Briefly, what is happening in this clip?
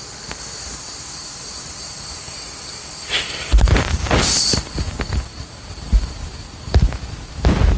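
Insects buzzing steadily and faintly.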